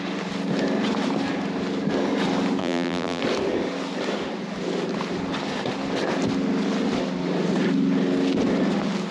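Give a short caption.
Footsteps on a dirt trail with the clicks and knocks of a mountain bike being pushed uphill on foot.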